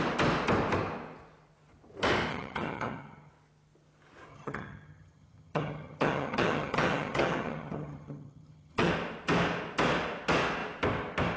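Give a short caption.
Wooden mallet striking the frame of an old maple dining chair to knock its glued joints apart.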